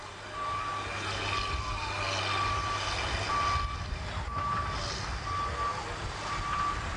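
Heavy earthmoving machine's backup alarm beeping at a single pitch about once a second, over the low rumble of its engine working.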